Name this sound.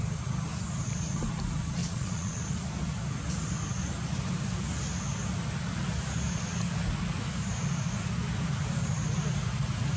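cicadas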